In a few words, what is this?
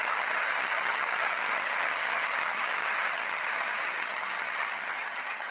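audience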